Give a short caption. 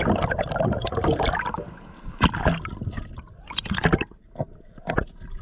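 Water bubbling and sloshing around a diving camera's microphone.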